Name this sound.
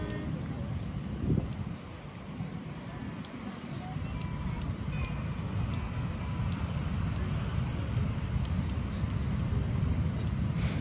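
singing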